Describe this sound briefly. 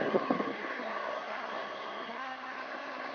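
Dragon Hobby V24 RC boat's 2881 kV Minicat brushless motor on 4S LiPo, whining as the boat throttles up and runs across the water.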